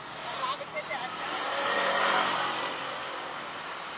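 A motor scooter's small engine passing close by, faintly, swelling to a peak about two seconds in and then fading.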